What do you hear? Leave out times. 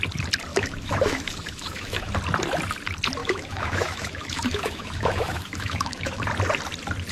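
Kayak paddling: water trickling and dripping off the paddle blades, with many small irregular splashes.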